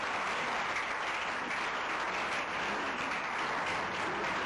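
Audience applauding: dense, steady clapping from a seated crowd.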